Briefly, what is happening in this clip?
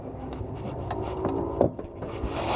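Scraping, rubbing and knocking as a landing net, a hooked lure and a freshly caught largemouth bass are handled against a small boat's hull.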